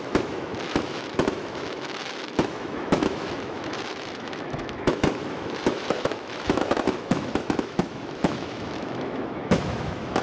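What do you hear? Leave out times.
Fireworks display: aerial shells bursting in an uneven run of sharp bangs, with continuous noise between them.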